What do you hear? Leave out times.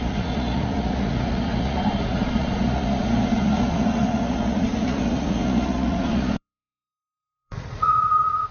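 Heavy earth-moving machines' diesel engines running steadily: a Volvo single-drum road roller and a CAT motor grader.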